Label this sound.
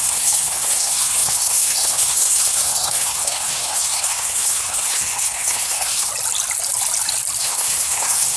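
water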